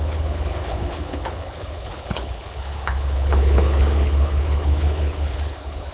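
Steak sizzling on a gas grill, over a steady low rumble, with a few light clicks in the middle.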